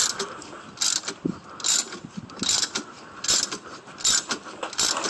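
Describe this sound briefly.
Ratchet wrench turning the forcing screw of a three-jaw puller that is drawing a rusted harmonic balancer off the crankshaft.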